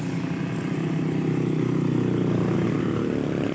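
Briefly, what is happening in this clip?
Motorcycle engine running under throttle, getting louder and rising slightly in pitch.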